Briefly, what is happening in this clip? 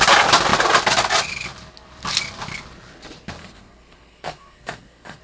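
Spinning metal Synchrome Beyblade tops clashing and rattling in a plastic Zero-G stadium.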